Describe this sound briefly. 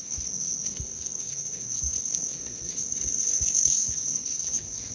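Steady high-pitched chirring of an insect chorus on a summer evening, swelling and fading a little, with a few faint low bumps.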